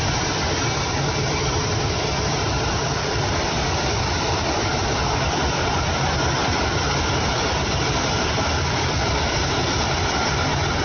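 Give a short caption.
Airliner jet engines running steadily, with a deep rumble under a broad rushing noise.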